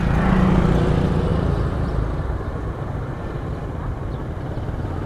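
Traffic noise: a vehicle engine passes, loudest about half a second in, then settles to a steady low hum.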